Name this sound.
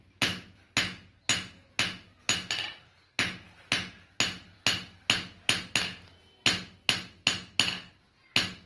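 hammer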